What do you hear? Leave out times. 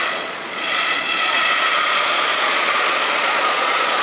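Hiteco 20 kW spindle of a large 5-axis CNC router running at high speed, its long cutter milling expanded polystyrene foam: a steady, loud whine with several tones over a hiss.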